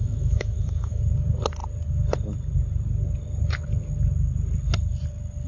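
Outdoor ambience: a steady low rumble, a thin steady high-pitched whine, and about seven sharp irregular clicks.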